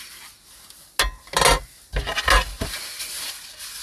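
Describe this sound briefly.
Small handling sounds.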